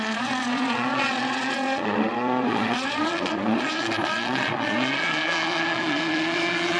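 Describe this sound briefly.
Two drift cars, a Nissan 350Z and a BMW E36, running in tandem.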